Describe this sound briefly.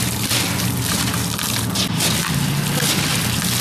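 Soft, gritty sand-cement and ash chunks being squeezed and crumbled by hand over a basin of water: an irregular run of crunches and crackles as they break up, with grit falling into the water.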